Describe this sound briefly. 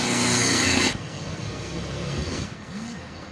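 Electric wood lathe running with a steady motor hum and a hiss.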